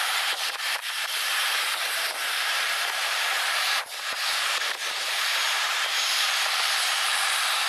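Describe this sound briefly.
Airport aircraft noise sped up fourfold: a steady hissing rush with almost no low end, broken by a few brief dips.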